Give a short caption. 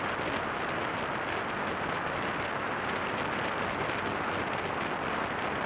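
Motorcycle at a steady cruising speed: a constant rush of wind over the microphone, mixed with engine and road noise, with no change in speed.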